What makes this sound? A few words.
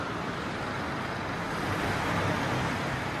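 road traffic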